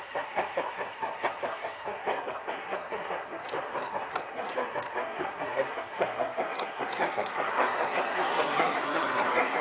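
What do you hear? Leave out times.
East Broad Top No. 16, a narrow-gauge 2-8-2 steam locomotive, chuffing in a fast, even exhaust beat as it hauls passenger coaches, with wheels clicking over the rail joints.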